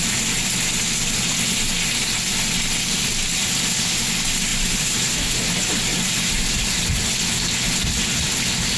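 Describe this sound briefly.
Bacon sizzling in a stainless steel frying pan: a steady crackling hiss.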